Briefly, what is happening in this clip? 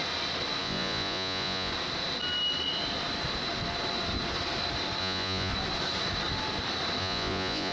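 Foam extrusion line running: steady machinery noise with a constant high-pitched whine.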